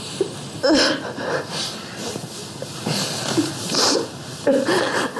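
A man crying: a choked sob about half a second in, then sharp sniffs and shaky breaths, and another sob near the end.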